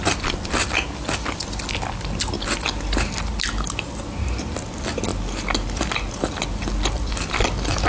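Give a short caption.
Close-up chewing of a Caesar salad made with Chinese cabbage.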